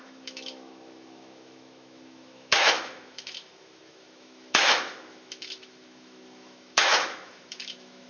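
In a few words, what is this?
pistol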